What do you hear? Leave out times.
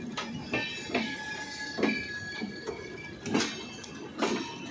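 LHB passenger coaches rolling past on the track: a steady rumble of steel wheels on rail, broken by irregular clunks as the wheels pass over rail joints.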